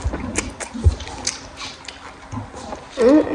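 A bite into a pickled yellow chili pepper and crunchy chewing, with sharp crunches right at the start and about a second in. Near the end comes a run of short, pitched sounds, each rising and falling in pitch like a voice.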